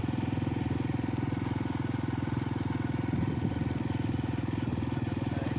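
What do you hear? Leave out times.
Motorcycle engine running steadily while riding, a fast, even stream of firing pulses.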